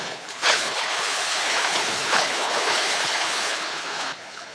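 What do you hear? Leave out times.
Polar bear splashing into pool water with a blue plastic barrel.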